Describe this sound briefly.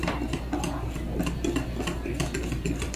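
Wire whisk beating a runny rice-flour and coconut-cream batter in a glass bowl: a wet swishing broken by repeated quick clicks of the wires against the glass.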